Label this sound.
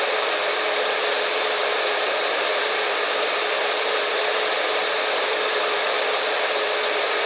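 white noise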